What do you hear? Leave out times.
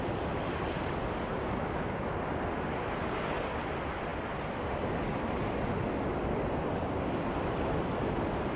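Ocean surf breaking and washing up a sandy beach: a steady rush of waves that swells and falls, with a stronger wash late on.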